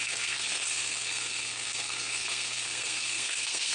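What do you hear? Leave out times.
Steady sizzling hiss with scattered crackles, like food frying in a hot pan, over a faint low steady hum.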